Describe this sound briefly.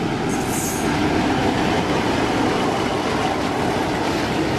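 A Class 47 diesel locomotive with its Sulzer twelve-cylinder engine hauls flat wagons past at close range.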